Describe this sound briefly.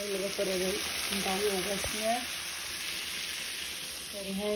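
Chicken pieces sizzling as they fry in oil and masala in a metal kadai.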